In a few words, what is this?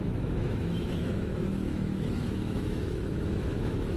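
motorcycle engines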